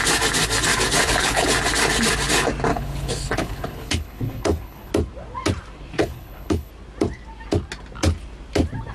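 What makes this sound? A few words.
scraping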